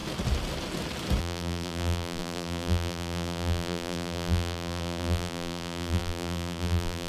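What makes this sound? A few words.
windscreen wipers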